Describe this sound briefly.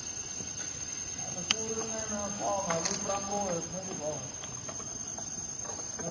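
Steady high-pitched drone of insects.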